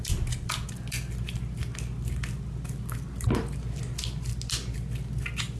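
Sticky, runny homemade shampoo slime clinging to a hand, making scattered small wet clicks as the fingers spread and close, with a louder knock about three seconds in.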